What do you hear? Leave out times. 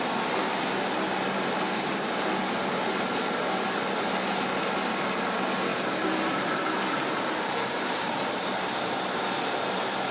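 HFT-1300 five-roller solventless silicone coating machine running: a steady, even machine hiss and whir from its rollers, drive motors and moving paper web, with no pauses or changes.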